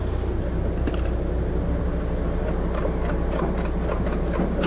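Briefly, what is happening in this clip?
Heavy truck diesel engine running steadily.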